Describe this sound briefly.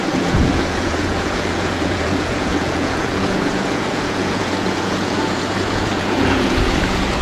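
Steady rush of flowing stream water.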